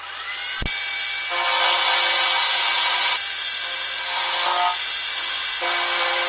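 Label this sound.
milling machine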